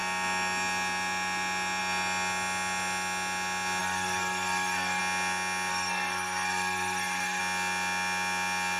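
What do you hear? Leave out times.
Brushless motor on a dyno run by a Kontronik Kosmik 200 speed controller at 50% throttle and about 50 amps of load, giving a steady electric whine made of several fixed pitches with no change in speed.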